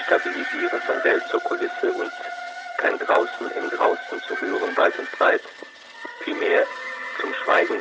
program: sound constructions - no maps for these territories
compilation from various sounds, related to or important for the maps project
Berlin, Deutschland